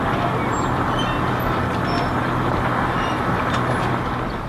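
Steady background noise with a faint low hum, fading in just before and easing off near the end.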